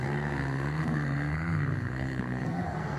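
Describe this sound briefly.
230 cc motocross bike engines running on the track, their pitch rising and falling as the riders work the throttle through the turns.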